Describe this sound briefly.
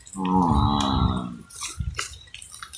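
Water buffalo grazing: scattered crisp clicks of teeth cropping and chewing dry grass, with a couple of low thumps.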